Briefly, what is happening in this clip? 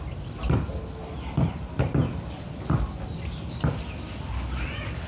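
A volleyball being hit and bounced in play.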